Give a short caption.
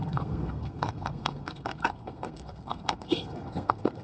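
Close-up eating sounds: a person biting into and chewing hard, brittle pieces, with irregular sharp cracks and crunches between softer stretches of chewing.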